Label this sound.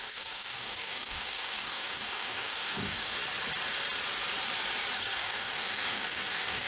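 frying batter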